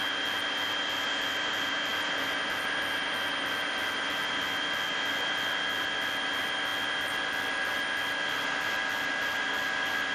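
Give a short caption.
Aircraft turbine engine running steadily, heard from inside the cabin: a constant high whine over a steady rushing drone.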